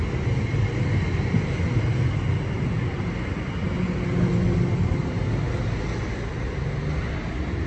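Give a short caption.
Greater Anglia Class 720 Aventra electric train pulling out of the platform and running away down the line: a steady low rumble with a faint high electric whine over it.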